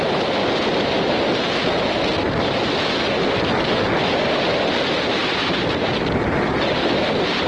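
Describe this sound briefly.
Wind buffeting the microphone over the rush of sea water along the hull of a passenger ship under way: a steady, loud rushing noise with no breaks.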